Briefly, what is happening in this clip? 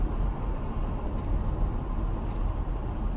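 Steady low rumble of a moving car, engine and road noise, with no crash or impact heard.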